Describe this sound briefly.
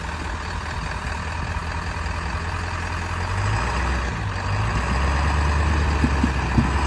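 Off-road 4x4 engine running at low speed, its low rumble swelling and easing as it crawls a rocky trail, with scattered knocks and clunks from the rough ground.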